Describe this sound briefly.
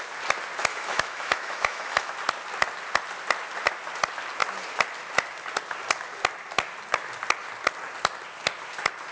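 Large indoor audience applauding.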